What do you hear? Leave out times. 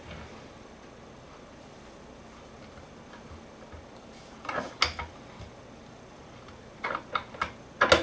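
Metal clicks and clinks of wrenches working the nuts of a homemade bottom bracket press, tightening it to push a BB92 press-fit bottom bracket's cups into the frame shell. The clinks come in three short clusters.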